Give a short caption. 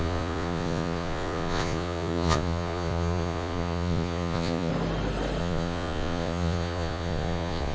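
A steady low hum.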